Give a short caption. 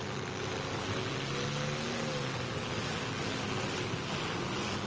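Several full-size demolition derby cars' engines revving and running at once, their pitches rising and falling over one another, with now and then the bang of cars colliding.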